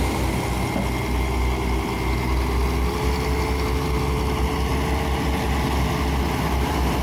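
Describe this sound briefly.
Tractor's diesel engine working hard as it pushes a beached fishing boat into the surf.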